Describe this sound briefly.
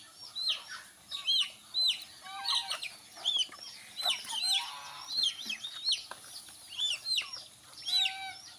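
Poultry flock feeding.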